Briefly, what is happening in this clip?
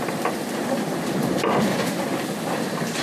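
Rough sea rushing and hissing along a sailing yacht's hull in near-gale wind, with wind buffeting the microphone. Spray and breaking water slap against the boat several times.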